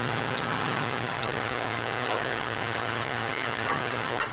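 Steady drone of a running fan with a constant low hum, and a quick run of sharp clicks near the end.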